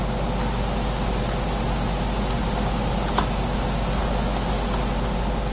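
Steady background hiss with a few faint clicks from working a computer, the clearest about three seconds in.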